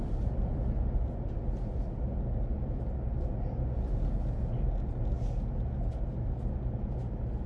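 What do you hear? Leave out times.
Train running: a steady low rumble.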